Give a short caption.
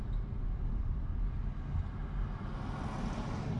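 Road and engine noise heard from inside a moving car: a steady low rumble of tyres and engine.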